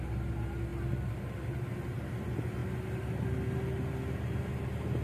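Steady engine and road rumble of a moving road vehicle, heard from inside, with a faint hum that rises slightly in pitch partway through.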